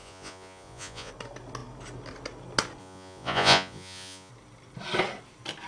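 Scissors trimming a folded piece of card in a few light snips and clicks. Then come louder scrapes and knocks as the scissors are laid on the tabletop and the card is handled, the loudest near the end.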